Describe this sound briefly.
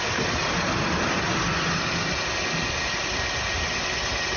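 Car engine idling steadily.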